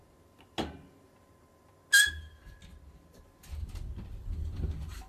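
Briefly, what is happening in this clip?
Work sounds from hand silkscreen printing.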